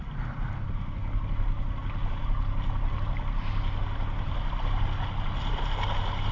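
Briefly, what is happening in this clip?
Boat motor running steadily under way while trolling, with wind and water noise over it.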